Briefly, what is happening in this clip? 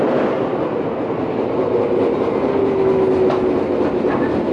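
Tobu 10050 series electric train running at speed, heard aboard car MoHa 15652: continuous wheel-and-rail noise with a rhythmic pounding from a large flat spot worn on a wheel, under several steady whining tones that drift slowly in pitch.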